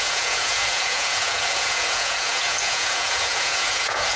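A pan of mixed grains and artichokes cooking in broth on the stove, a steady sizzling hiss, with a light knock about four seconds in.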